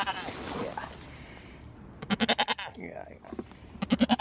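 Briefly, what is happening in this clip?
Goat bleating.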